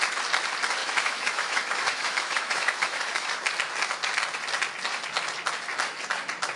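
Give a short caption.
Audience applauding.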